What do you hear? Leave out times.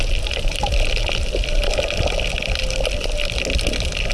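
Underwater sound picked up by a GoPro in its waterproof housing.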